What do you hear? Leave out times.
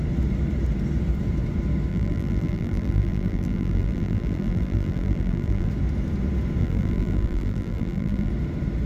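Jet airliner engines heard from inside the passenger cabin: a loud, steady rumble with a few steady high whining tones on top, unchanging throughout.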